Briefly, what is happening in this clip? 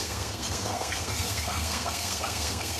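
Well-fried onion-tomato masala paste sizzling in a kadai while a wooden spatula stirs and scrapes through it, over a steady low hum.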